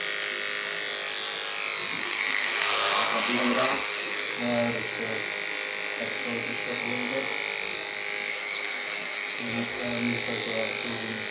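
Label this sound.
hair clippers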